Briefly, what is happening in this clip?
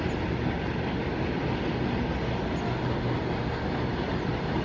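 Freight train of tank wagons rolling past, a steady, continuous rumble of wheels on the rails.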